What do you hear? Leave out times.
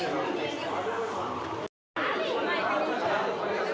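Chatter of a crowd indoors: many voices talking at once, with no single speaker standing out.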